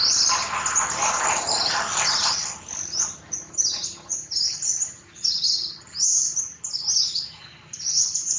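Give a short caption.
Many small birds chirping continuously in quick, overlapping calls.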